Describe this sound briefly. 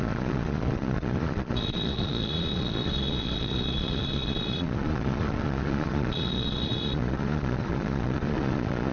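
Motorcycle riding at speed: steady wind and engine rush on the rider's microphone.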